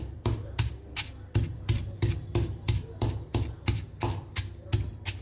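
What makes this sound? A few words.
mortar and pestle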